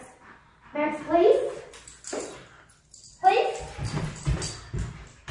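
Footsteps and a large dog's paws thudding on a hardwood floor as the German Shepherd gets up and moves, the thumps coming in a run from about two-thirds of the way through. A couple of short spoken words are heard before that.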